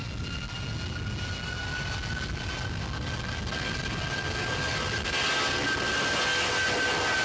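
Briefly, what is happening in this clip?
Boeing 757-200 freighter's Rolls-Royce RB211 turbofans spooling up to takeoff power.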